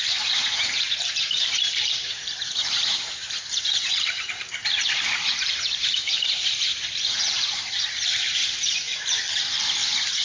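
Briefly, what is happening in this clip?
Birds chirping and calling over a steady high hiss of outdoor ambience.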